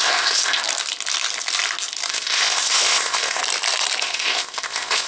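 Plastic wrapping on a baseball card hanger box crinkling and tearing as it is pulled off, with a louder crackle about three seconds in.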